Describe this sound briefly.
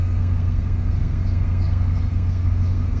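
Diesel engines of a John Deere 7280R and a Valtra tractor running hard as the Valtra pulls the mired John Deere and its plough out of wet ground.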